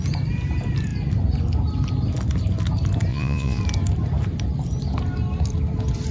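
Baby otter chewing raw catfish: a run of small wet clicks and smacks as it bites and works the flesh.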